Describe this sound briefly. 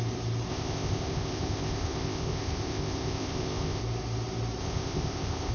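Speed boat's engines running steadily at speed, a loud, unchanging drone with a strong low hum.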